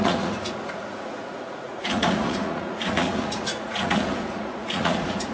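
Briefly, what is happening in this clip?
CNC turret punch press punching sheet steel: sharp metallic strikes in quick runs of several hits, with short pauses between runs while the sheet is repositioned, over a steady machine hum.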